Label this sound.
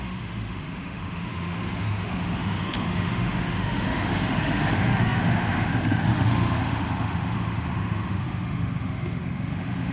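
fire engine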